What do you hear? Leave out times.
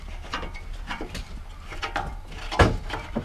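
Red-handled T-handle hex key turning a bolt in a metal seat-pan bracket, with many small metal clicks and scrapes.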